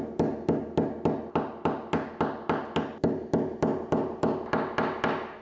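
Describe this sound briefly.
Sandblast gun hissing steadily on a small brass pin in a blast cabinet.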